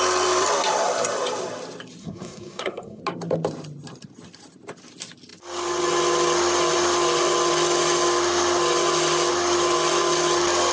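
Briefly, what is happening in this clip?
Wood lathe motor humming while a gouge scrapes and cuts into the spinning wood.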